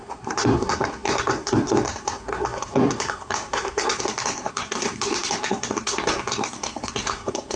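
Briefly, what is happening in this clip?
A plastic stirrer mixing shaving cream into white glue in a plastic tub: rapid scraping, tapping and clicking against the tub's sides, with a few louder knocks.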